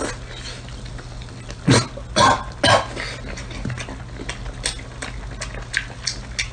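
A man coughs three times in quick succession, about half a second apart, while eating. Faint scattered clicks follow, from chopsticks and chewing.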